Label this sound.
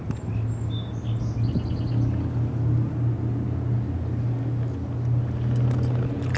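engine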